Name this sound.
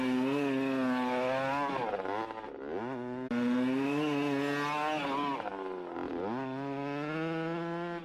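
dirt bike engine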